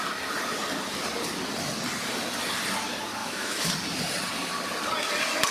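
Ice hockey play in an indoor rink: a steady scraping rumble of skates on the ice, with sticks and puck clacking and one sharp knock near the end.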